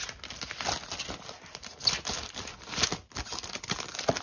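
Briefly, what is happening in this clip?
Clear plastic sleeve crinkling and rustling as a plastic DVD case is handled, with irregular sharp clicks and taps of the case.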